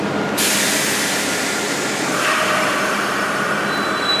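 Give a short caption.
MBTA Orange Line subway train rumbling in the underground station, growing louder.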